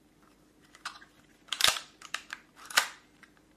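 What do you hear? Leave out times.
Tokyo Marui H&K USP gas blowback airsoft pistol being worked dry by hand, its slide pulled back and snapping forward in a series of sharp clacks and clicks.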